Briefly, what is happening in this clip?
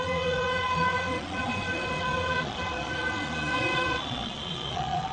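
Car horns honking in celebration in the street. One horn is held in long blasts.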